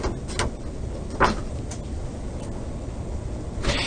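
Paper instruction sheet being handled and slid about under a hand: soft, scattered rustles, the clearest about one and a half seconds in.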